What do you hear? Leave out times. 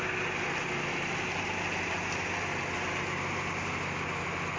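Diesel engine of a New Flyer transit bus idling steadily close by, a continuous low hum.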